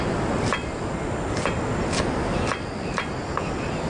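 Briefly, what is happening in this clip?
Chef's knife slicing a red onion on a wooden cutting board.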